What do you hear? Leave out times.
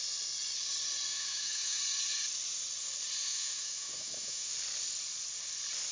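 Compressed air hissing steadily from a nozzle aimed at the cut while the lathe bores a steel bar, with a few faint steady tones beneath the hiss.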